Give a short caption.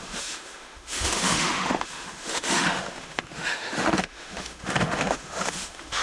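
Hand snow shovel scooping and pushing deep drifted snow.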